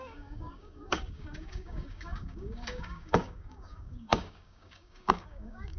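Chopping: four sharp blows, roughly a second apart, the last the loudest.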